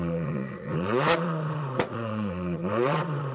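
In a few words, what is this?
car engine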